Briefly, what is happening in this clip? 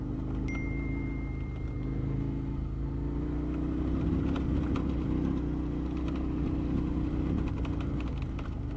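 KTM 1090 Adventure R's V-twin engine running on a loose, rocky dirt track, its note rising and falling a little with the throttle. Stones click and crunch under the tyres.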